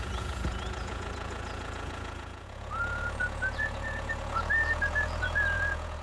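Tractor engine running steadily at a low idle-like drone. About two and a half seconds in, a high whistled tune of short notes and glides joins it.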